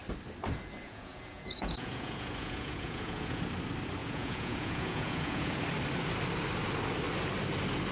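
Two SUV doors slamming shut about a second apart, then the SUV pulling away and driving past, its engine and tyre noise building steadily to a peak near the end.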